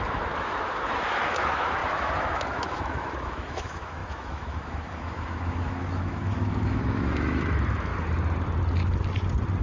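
Riding noise from a moving bicycle: wind rumbling on the microphone over tyre noise on pavement, with a motor vehicle passing that rises and falls in pitch between about five and a half and seven and a half seconds in. A few sharp clicks and knocks come near the end.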